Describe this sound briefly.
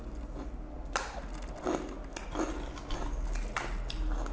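A person biting and chewing crisp dried fruit and vegetable chips close to the microphone: a long run of sharp, irregular crunches, over a steady low hum.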